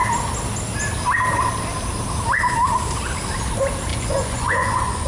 Hualong Ln., Yuchi Township - Birds singing
Bird sounds, Dogs barking
Zoom H2n MS+XY
Puli Township, 華龍巷164號, 4 May